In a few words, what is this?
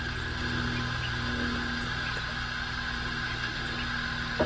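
ducklings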